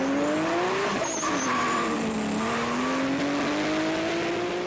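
A car engine running hard, its pitch rising, dipping and rising again, with a high whine above it.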